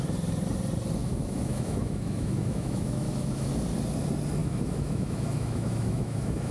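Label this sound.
motorcycle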